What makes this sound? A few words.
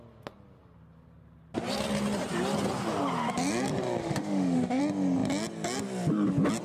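car engine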